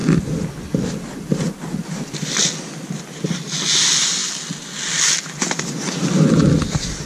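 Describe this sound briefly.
Close handling noise: jacket sleeves rustling and hands working in loose soil, with light knocks and clicks.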